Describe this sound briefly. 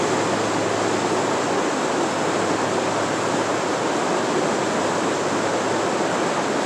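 Fast-flowing French Broad River rushing over a choppy, riffled stretch: a steady, even hiss of moving water.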